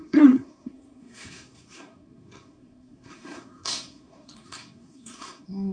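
Close-up eating sounds: scattered wet mouth clicks and smacks of chewing, with a sharp wet smack about three and a half seconds in as fingers are licked clean. A low hum runs steadily underneath.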